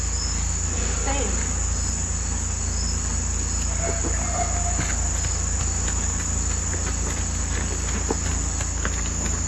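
Steady high-pitched chorus of insects, with a low rumble and a few faint scattered taps under it, such as hooves on dirt.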